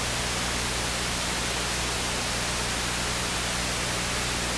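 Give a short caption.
Steady loud static hiss with a low electrical hum underneath, the audio channel of an analog FPV video link carrying no real sound.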